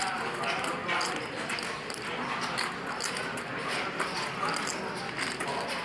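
Poker chips clicking at the table, light irregular clicks several times a second, over a faint murmur of voices.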